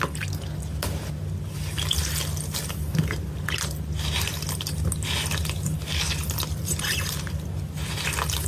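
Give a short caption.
Hands crushing a soaked block of green floral foam in a bowl of water, giving dense wet crackling and squelching.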